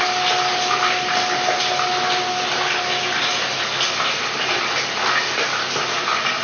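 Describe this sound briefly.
Flour-coated chicken pieces deep-frying in a pot of hot oil: a steady sizzle with constant small crackles as the pieces are turned with tongs.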